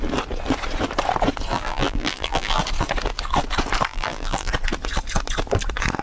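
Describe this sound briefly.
Close-up crunching and chewing of hard frozen pieces bitten off and ground between the teeth, with dense irregular crackling throughout, mixed with the scraping and crinkling of the thin plastic ice tray as pieces are pressed out of it.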